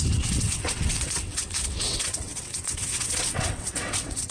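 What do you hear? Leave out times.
Lumps of burning charcoal in a forge's fire pot clinking and crackling as a steel bar is pushed in among them, in sharp, irregular clicks.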